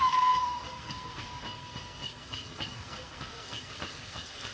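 Steam locomotive's whistle blown once, a steady tone of about two seconds beginning just after the start. After it, the approaching engine's faint, regular exhaust beat.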